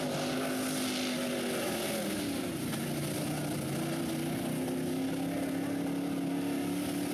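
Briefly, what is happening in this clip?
Mega truck engines revving hard under load as the trucks run a dirt hill-and-hole course.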